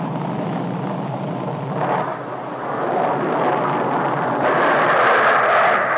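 Grumman F11F Tiger jet fighters flying past, with a continuous rushing jet noise. The noise grows louder and higher about four and a half seconds in as a jet comes closer.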